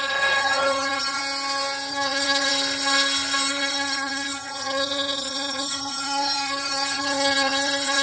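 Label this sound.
spindle router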